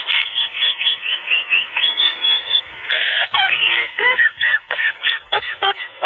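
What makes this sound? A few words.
puppy and kitten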